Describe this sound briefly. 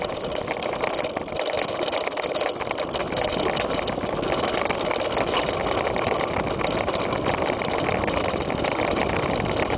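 Mountain bike riding fast along a dirt forest trail, heard through a camera mounted on its front suspension fork: a steady rush of wind and tyre noise with a constant rattle.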